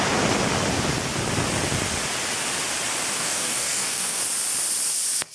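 Air hissing out of a bicycle inner tube's Schrader valve as its centre pin is held down, deflating the tyre. The hiss breaks off briefly about five seconds in, then comes back weaker and dies away.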